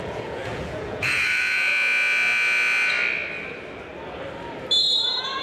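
Gym scoreboard buzzer sounding one steady tone for about two seconds, starting about half a second in, over the chatter of the crowd. It marks the end of a timeout. Near the end comes a short, shrill referee's whistle.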